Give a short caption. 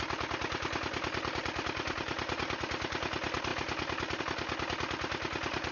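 Single-cylinder diesel engine of an irrigation water-pump set running steadily with a rapid, even chugging beat, with water gushing out of the pump's outlet pipe.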